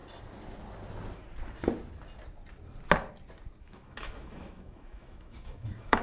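Cattle hooves knocking on the barn floor: a few separate sharp knocks over a low steady background, the loudest about halfway through and another strong one near the end.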